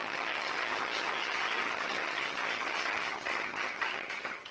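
Audience applauding: many hands clapping in a dense patter that thins out and stops near the end.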